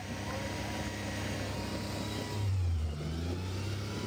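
Rock-crawler buggy's engine working hard on a rock climb, revving up sharply a little over halfway through, over the steady noise of tires spinning and scrabbling on rock and dirt.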